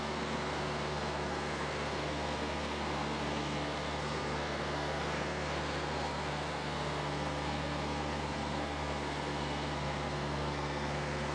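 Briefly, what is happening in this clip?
Cessna light aircraft's engine and propeller droning steadily in cruise flight, heard inside the cabin: a constant low hum under an even rush of noise.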